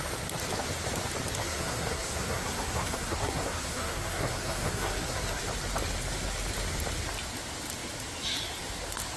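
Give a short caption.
Chicken curry boiling in a large wok over a wood fire.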